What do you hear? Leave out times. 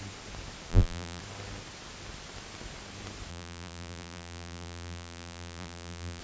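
Steady hiss on an otherwise empty soundtrack.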